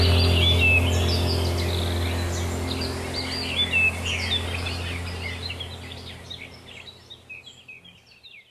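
Small birds chirping and twittering over a low steady hum, the whole bed fading out gradually to silence about six and a half seconds in.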